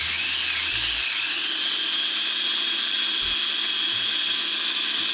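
Electric blender running steadily with a high whine, grinding a spice paste of ginger, garlic, candlenuts and onion.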